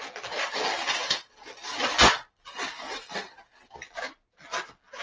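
Latex modelling balloon rubbing and scraping against itself and the hands as it is twisted into a pinch twist. There is one loud sharp squeak about one and a half seconds in, then a series of short rubs.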